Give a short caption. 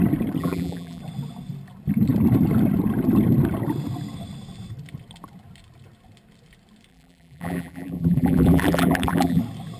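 Scuba diving breathing heard underwater close to the diver.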